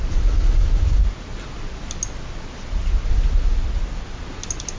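A few soft computer mouse clicks, with a quick cluster of clicks near the end, over a faint low rumble.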